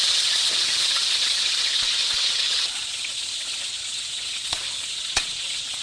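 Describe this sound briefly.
Fish deep-frying in hot oil in a pan.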